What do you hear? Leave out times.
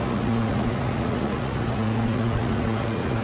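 New York City subway train standing at the platform, its equipment giving a steady hum with a faint high whine.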